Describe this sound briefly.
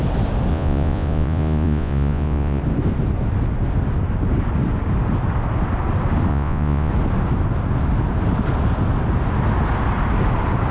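Steady tyre, road and wind noise of a Tesla Model Y Long Range on the move, an electric car with no engine sound.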